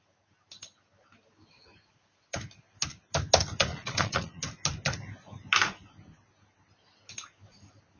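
Typing on a computer keyboard: a quick run of keystrokes starting about two and a half seconds in and lasting about three seconds, with a few single key clicks before and after.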